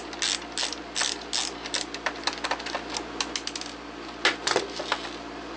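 Ratchet of a Husky screwdriver clicking in quick strokes as a small screw is backed out of a plastic keyboard case. The clicks thin out after about two and a half seconds, and a couple of knocks come near the end as the screwdriver is set down on the case.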